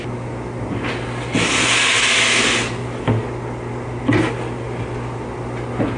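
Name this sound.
cooler lid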